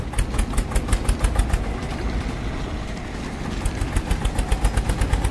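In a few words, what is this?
toy vehicle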